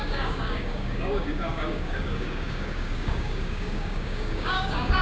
東勢公有零售市場, Taichung City - Public retail market
in the Public retail market, walking in the market, Binaural recordings, Sony PCM D100+ Soundman OKM II
19 September 2017, 07:37